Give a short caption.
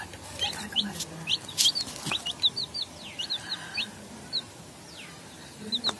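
A hen clucking softly and low a few times as she lays an egg, among many short high-pitched chirps of other birds.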